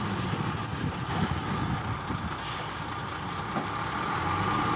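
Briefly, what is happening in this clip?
Heavy trucks running on a dirt road.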